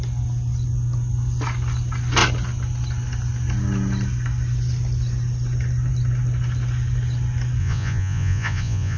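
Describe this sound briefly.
Steady, high-pitched insect chorus, with a low steady hum beneath it and a few sharp clicks.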